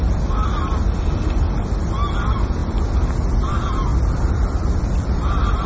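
A bird calling repeatedly: four short calls about a second and a half apart, over a steady low rumble.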